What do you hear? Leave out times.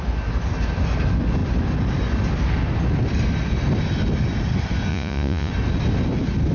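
Double-stack intermodal train's well cars rolling past close by: a steady, loud rumble of steel wheels on the rails.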